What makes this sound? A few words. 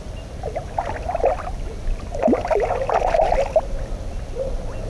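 fish splashing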